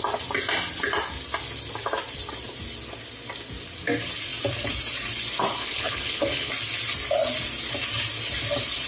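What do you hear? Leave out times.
Sliced onion added to garlic in hot oil in a non-stick wok.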